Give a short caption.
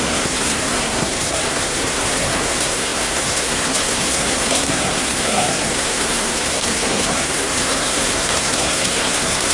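Heavy rain falling steadily, an even dense hiss with scattered sharper drop hits.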